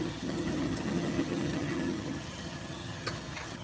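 A spatula stirring cooked chicken pulao rice in a pot on the stove: a soft rustling and light sizzling that eases off about two seconds in.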